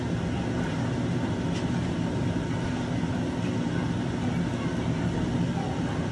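Chicken and masala sizzling in a frying pan as a spatula stirs it, over a steady low hum.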